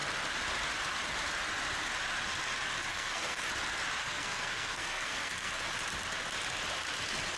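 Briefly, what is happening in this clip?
O-scale three-rail model trains running, pulled by Industrial Rail 4-4-2 steam locomotives: a steady rolling hiss from the wheels on the track and the motors, holding an even level throughout.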